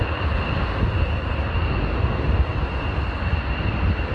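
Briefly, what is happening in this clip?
Aircraft turbine engines running on a runway: a steady high whine over a low rumble.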